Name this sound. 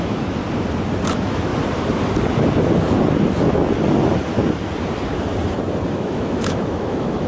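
surf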